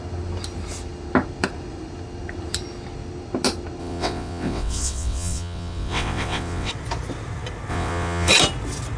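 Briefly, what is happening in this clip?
Metal bench scraper pressed down through croissant dough onto a wooden cutting board, giving a few sharp knocks.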